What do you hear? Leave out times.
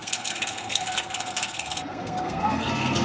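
Tractor-mounted sugarcane harvester at work: the tractor engine runs under load with a steady mechanical hum as the attachment cuts through standing cane.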